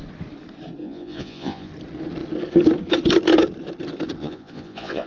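A caught fish is handled in a cloth and put into a collapsible wire keepnet basket: soft rustling, then a burst of quick metallic rattles and clicks from the wire basket about two and a half seconds in, with a few lighter clicks after.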